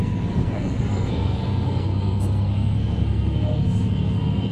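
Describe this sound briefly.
Interior sound of a Mercedes-Benz Citaro C2 K city bus under way: its OM936 straight-six diesel drones steadily through a ZF Ecolife automatic gearbox, with a faint high whine.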